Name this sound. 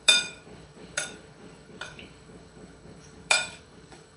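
utensils on bowl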